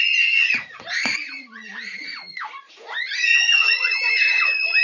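Children screaming and shrieking, several high voices overlapping, with one long held scream through the second half.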